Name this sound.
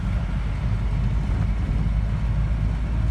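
vehicle engine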